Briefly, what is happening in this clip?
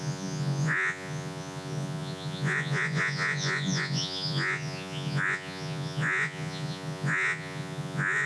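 Duck quacking.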